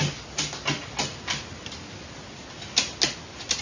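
Sharp, irregular taps and clicks on a hard surface from a pet crow: a handful in the first second and a half, a pause, then more near the end.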